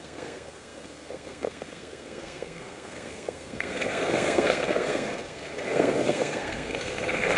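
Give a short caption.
Snow hissing and scraping under a rider sliding down a steep, chopped-up ski run.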